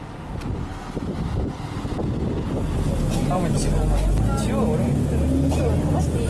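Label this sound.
bus engine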